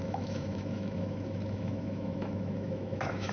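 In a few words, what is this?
frying pan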